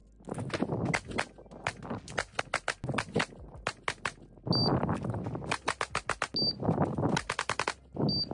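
Sig Sauer P365X Macro Comp 9mm pistol fired in fast strings of shots, several a second, with short pauses between strings.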